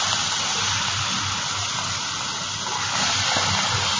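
Salt-and-turmeric-coated prawns sizzling in hot oil just after being tipped in, a loud, steady hiss of frying, with a light tap or two of the spatula near the end.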